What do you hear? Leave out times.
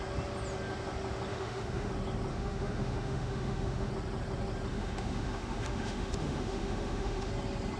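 Pickup truck engine idling steadily with a low, even hum.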